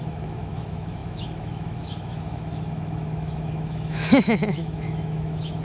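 A steady, low, even motor hum, such as an engine or machine running somewhere near the yard. About four seconds in, a short voice cuts in with three or four quick rising-and-falling notes, the loudest sound here.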